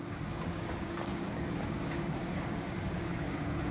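Steady outdoor street noise of vehicle engines and road traffic with a low hum, fading up over the first second, with two sharp clicks about one and two seconds in.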